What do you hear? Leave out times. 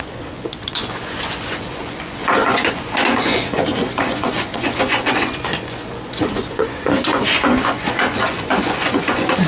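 Irregular work noise of tools and parts being handled: scattered clicks, knocks and light clatter.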